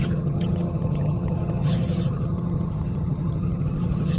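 A motor running steadily with a constant low hum, and a short hiss coming back about every two seconds.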